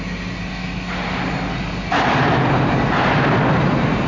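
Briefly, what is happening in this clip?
Shipyard construction-hall ambience: a steady low machine hum.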